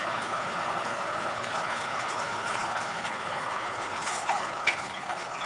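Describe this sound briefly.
Farm tractor's engine running steadily under load as it pulls a multi-tine ripper through a field, with a steady whine and scattered sharp clicks and knocks.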